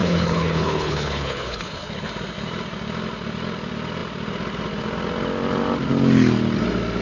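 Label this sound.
motorcycle engine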